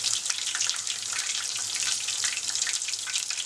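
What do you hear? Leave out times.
Tempura frying in a pot of hot oil: a steady, dense crackle and hiss of bubbles around the battered pieces and loose batter bits.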